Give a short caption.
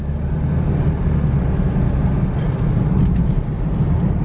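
BMW F30 3 Series engine and road noise heard inside the cabin while driving.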